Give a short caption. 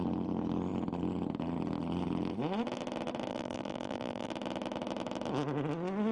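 M-Sport Ford Fiesta Rally2's 1.5-litre turbocharged three-cylinder engine driven flat out, revving hard with its pitch climbing and dropping over and over as it shifts gears and lifts through slides. The sound changes abruptly several times as it jumps between passes of the car.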